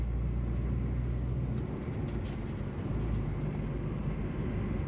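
Ford Verona's AP four-cylinder engine and road noise heard from inside the cabin while driving. The steady engine hum drops off about two seconds in, leaving a lower rumble.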